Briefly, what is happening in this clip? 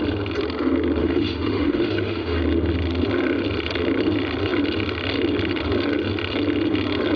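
Bicycle being ridden over a muddy track: a steady rolling rumble from the tyres and bike.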